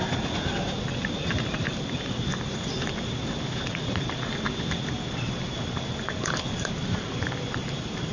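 A cat chewing and crunching crispy fried catfish, faint small clicks scattered throughout, with two sharper crunches about six and a half seconds in.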